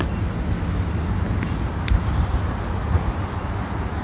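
Outdoor background noise: a steady low rumble with a few faint clicks.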